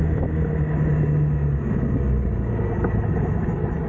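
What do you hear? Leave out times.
TVS XL100's small single-cylinder four-stroke engine running steadily.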